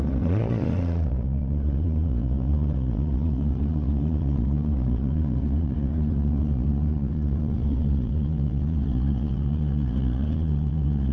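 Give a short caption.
Drag race car engines idling with an even, lumpy pulse.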